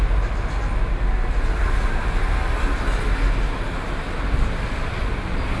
walking on the Road, Sound various shops and restaurants, Traffic Sound
Please turn up the volume
Binaural recordings, Zoom H4n+ Soundman OKM II
Hualian City, Hualien County, Taiwan